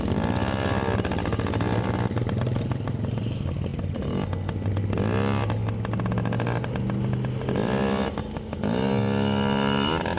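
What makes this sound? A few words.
dirt bike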